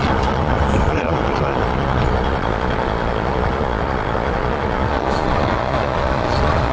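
Heavy tow truck's diesel engine running, stepping up in level and pitch about five seconds in as it is revved to work its lift under the burnt-out trailer.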